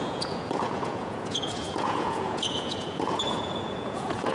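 Tennis racquets striking the ball in a baseline rally: four sharp hits about a second and a quarter apart, alternating between the two players. Short, high shoe squeaks on the hard court come between the hits.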